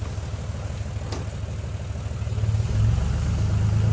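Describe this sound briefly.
John Deere 5300 tractor's three-cylinder diesel engine running under load while it pulls shrubs out by the roots.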